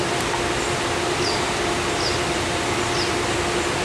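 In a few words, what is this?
outdoor ambience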